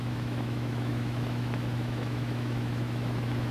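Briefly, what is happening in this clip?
Steady low hum and hiss of an early-1930s film soundtrack, with no other sound standing out.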